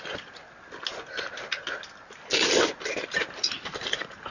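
Close-miked eating: a person chewing and eating hot rice soup, with small clicks throughout and one louder, noisy mouth sound about two and a half seconds in.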